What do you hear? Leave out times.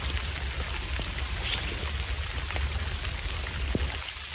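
Light raindrops ticking irregularly on forest leaves over a faint steady hiss.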